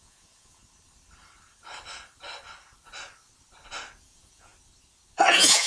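A person's forceful sneeze near the end, brought on by tickling the nose. Several short, breathy in-breaths come before it as the sneeze builds.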